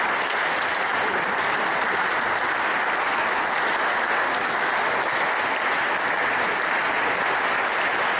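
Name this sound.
applause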